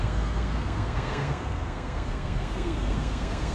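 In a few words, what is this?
car engine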